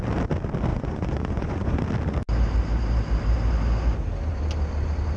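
Engine noise and wind on the microphone aboard a moving boat. The sound drops out for an instant about halfway through, and a steadier low hum continues after it.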